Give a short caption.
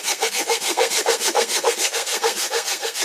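Hand saw cutting through wood in quick, even back-and-forth strokes.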